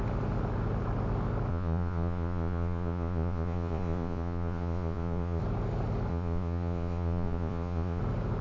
berlin, reuterstraße: verkehrsinsel - the city, the country & me: traffic island
generator at a construction site of a combined sewer
the city, the country & me: august 20, 2010
Berlin, Germany, 28 August 2010